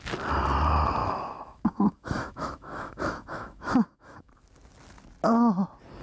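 A man breathing hard through an involuntary arousal spasm of persistent genital arousal syndrome: a long heavy exhale, then quick panting gasps about three to four a second, then a short groan near the end.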